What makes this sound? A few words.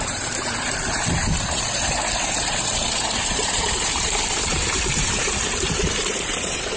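stream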